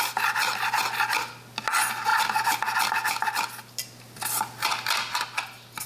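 Chef's knife chopping fresh rosemary leaves on a wooden cutting board: a fast, uneven run of sharp taps as the blade strikes the board, with the blade scraping through the leaves between strikes and a brief pause about three and a half seconds in.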